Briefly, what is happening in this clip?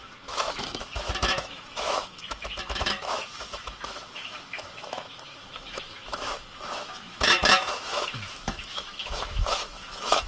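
Food-prep handling: repeated knocks and clinks against a metal tray and steel bowl, with the rustle of breadcrumbs as battered shrimp are pressed into the crumbs.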